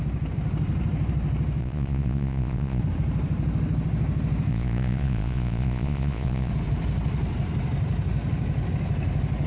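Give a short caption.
Motorcycle engines idling and running close by, a steady low engine sound.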